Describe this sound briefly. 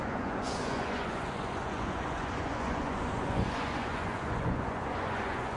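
Steady outdoor ambient rushing noise, like wind or distant traffic.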